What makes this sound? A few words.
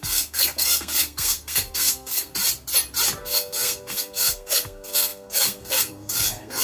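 ladle and pot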